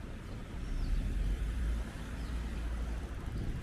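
City street traffic: a low rumble of passing cars, loudest about a second in, with a small bird giving short high chirps about once a second.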